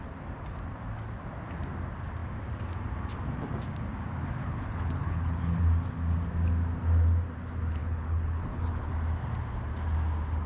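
Outdoor ambience while walking: a low rumble that swells and pulses about five and a half to seven and a half seconds in, with faint light clicks of footsteps on pavement.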